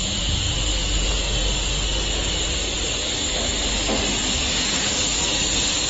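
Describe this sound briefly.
Argon-shielded TIG welding arc on a stainless steel pipe, a steady soft hiss with a low hum.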